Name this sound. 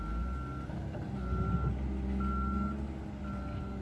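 wheel loader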